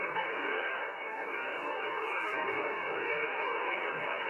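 Yaesu FT-710 HF transceiver playing 40-metre band noise through its loudspeaker with no signal tuned in: a steady static hiss with no treble, the top cut away by the receiver's single-sideband filter.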